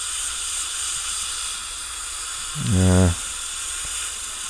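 Steady high-pitched hiss throughout, with a short vocal sound about three seconds in.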